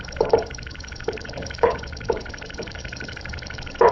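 Footsteps on a hard floor: a handful of light knocks at uneven spacing, then one louder knock about four seconds in, over a steady high-pitched hiss from the old soundtrack.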